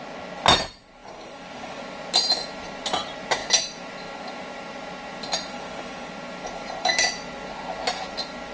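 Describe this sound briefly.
AC TIG welding arc on aluminium, set to 80 Hz.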